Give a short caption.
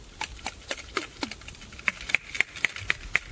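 Steel ramrod working in the bore of a muzzle-loading flintlock while it is loaded.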